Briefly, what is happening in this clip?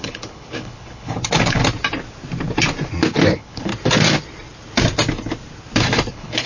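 Small metal parts of a Holley 1904 one-barrel carburetor handled and fitted by hand: light, irregular clicks and taps as the brass float and its hinge are worked into place.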